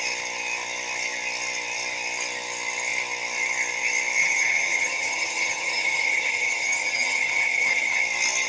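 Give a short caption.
A 7 hp rotary tiller's small engine running steadily at high speed with a buzzing, chainsaw-like note.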